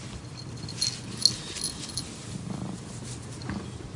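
Tabby cat purring steadily, with a few light metallic jingles between about one and two seconds in.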